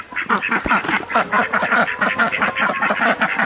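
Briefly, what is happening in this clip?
A flock of ducks quacking, many rapid overlapping calls.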